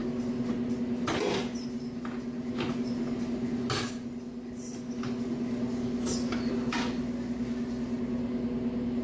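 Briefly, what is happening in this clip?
Scattered sharp metal knocks and clanks, about seven in all, as a pry bar works the loosened exhaust pipe and muffler of a Ford Escape free, over a steady low hum.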